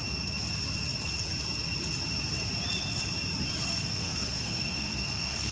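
Steady high-pitched insect drone over a low, even rumble of outdoor background noise; the sound cuts off abruptly near the end.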